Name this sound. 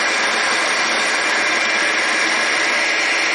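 milling machine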